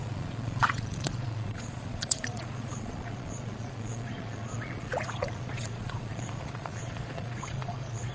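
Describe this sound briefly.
An insect chirping in short, high, evenly spaced pulses.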